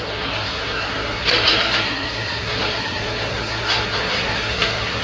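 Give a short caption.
Heavy road-paving machinery, a road roller and an asphalt paver, running steadily with a deep engine drone. A few sharp metallic clanks sound through it.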